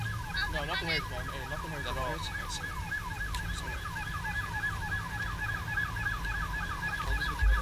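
Emergency vehicle siren sounding a rapid yelp, its pitch sweeping up and down several times a second, switching to a quicker pulsing tone near the end. A low thump about seven and a half seconds in.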